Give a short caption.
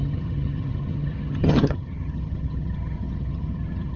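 Boat motor running with a steady low hum.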